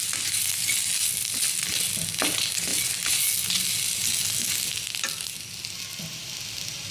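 Chopped onion, dried red chillies and whole spices sizzling in ghee in a kadhai, stirred with a plastic spoon that clicks and scrapes against the pan. The sizzle and stirring ease off and grow quieter about five seconds in.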